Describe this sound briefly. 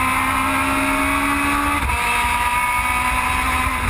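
Aussie Racing Car's Yamaha 1300 cc four-cylinder engine at racing revs, heard from inside the car. The pitch climbs steadily along the straights and drops at each gear change. It falls away a few times as the car slows for corners.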